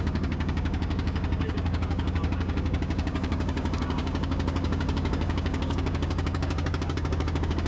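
Wooden fishing boat's inboard engine running steadily under way, with a loud, rapid, even beat.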